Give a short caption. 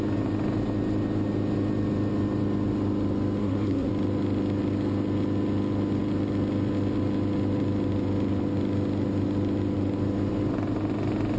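Schweizer 300 helicopter in flight, heard from inside the cockpit: its piston engine and rotor make a loud, even drone that holds steady throughout.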